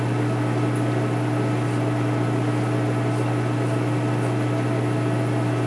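Reef aquarium pumps running: a steady low hum with a fainter higher tone above it and an even hiss, unchanging throughout.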